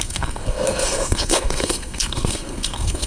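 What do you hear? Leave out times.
Close-miked biting and crunching of frozen wax-bottle candy tubes: irregular crisp cracks as the frozen wax and syrup break between the teeth, with chewing between bites.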